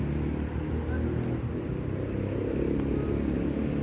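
Road traffic: car engines running steadily as vehicles drive along the street.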